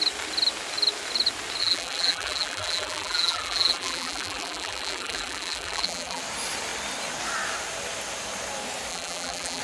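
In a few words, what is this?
animal call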